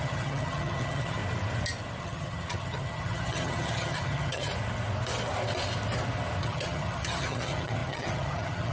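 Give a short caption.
A metal spoon stirring tomato sauce in a square copper-coloured pan.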